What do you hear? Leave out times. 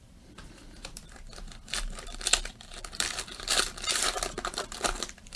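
Foil wrapper of a Panini Chronicles basketball card pack being torn open and crinkled, faintly. A couple of light clicks come first.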